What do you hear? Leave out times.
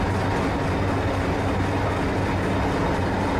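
Diesel-electric multiple unit 1001 standing at the platform with its engine idling: a steady low drone with a thin constant whine above it.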